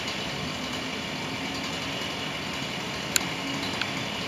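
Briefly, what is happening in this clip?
Steady low machine hum with a hiss.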